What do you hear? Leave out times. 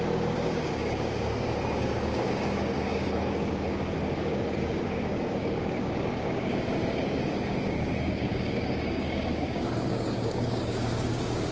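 A sand boat's engine running steadily while the boat is under way.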